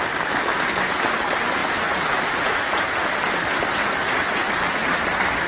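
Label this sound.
crowd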